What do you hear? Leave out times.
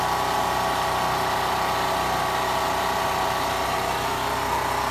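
Portable generator's engine running at a steady speed, an unbroken hum.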